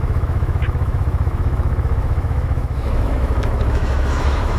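Dafra Next motorcycle engine running with a steady low, pulsing rumble as the bike rolls slowly at low speed. About three seconds in, a hiss rises over it.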